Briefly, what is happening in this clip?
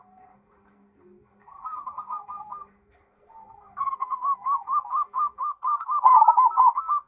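Zebra dove (perkutut), a local bird with a big voice, singing phrases of rapid staccato cooing notes.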